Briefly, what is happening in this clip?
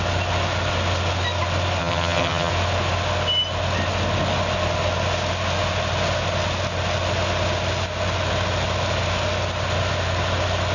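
Case tractor diesel engines and a Grimme potato harvester running steadily while lifting potatoes.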